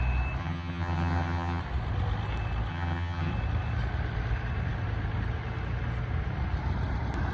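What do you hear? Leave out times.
Heavy diesel engines of a dump truck and bulldozer running, with a reversing alarm beeping in three spells.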